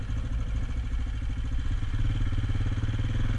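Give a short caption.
AJP PR7's single-cylinder engine running as the motorcycle rides along a railway bridge, its note rising and easing with the throttle, with some clatter from the bike.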